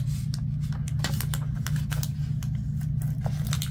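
Paper sticker sheets and a clear plastic sleeve rustling and crinkling as they are handled, in a string of short irregular crackles, over a steady low hum.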